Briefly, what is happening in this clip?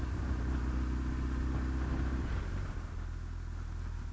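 Motorcycle engine running steadily under way, with wind and road noise.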